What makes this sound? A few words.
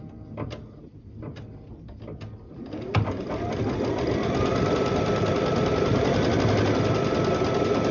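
embroidery machine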